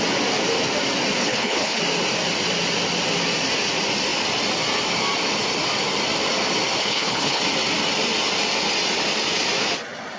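Cold spark fountains (stage pyrotechnic gerbs) spraying with a loud, steady hiss. About nine and a half seconds in, it drops abruptly to a softer hiss.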